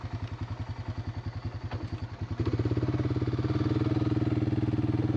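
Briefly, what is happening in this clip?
ATV engine running as the quad is ridden along a dirt woodland trail.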